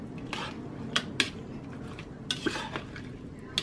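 A metal slotted spatula scraping and clicking against a bowl as grated carrot is stirred into a wet fruit mixture, with a handful of separate sharp clicks.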